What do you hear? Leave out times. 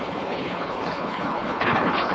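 Demolition excavators working: a steady rumble of machinery.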